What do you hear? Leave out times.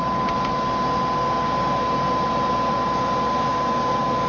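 Skate sharpening machine's motor and grinding wheel running steadily while a steel skate blade is ground against the wheel.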